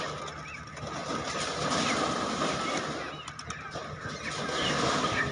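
Broiler chickens squawking and flapping as they are slid down a metal chute into a crate during loading, with a few sharp clicks a little past halfway.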